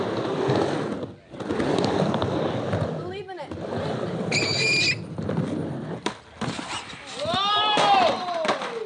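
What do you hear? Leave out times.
Skateboard wheels rolling and carving on a wooden vert ramp, a steady rumble that swells and fades with each pass.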